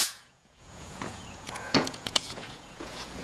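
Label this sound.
fog machine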